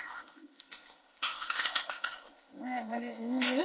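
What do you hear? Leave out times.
Metal spoons scraping and clinking against plastic bowls in quick, irregular strokes as two people hurry through bowls of noodles.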